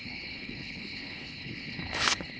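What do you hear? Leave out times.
Wood fire crackling in a metal fire pit.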